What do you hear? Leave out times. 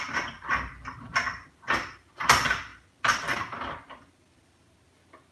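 A knife spreading butter on bread slices.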